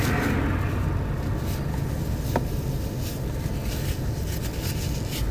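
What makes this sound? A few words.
wiring harness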